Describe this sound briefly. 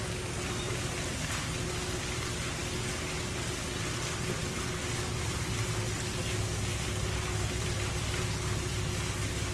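Steady rushing water with a low machine hum and a constant tone underneath, like an enclosure pool's pump and water inflow running.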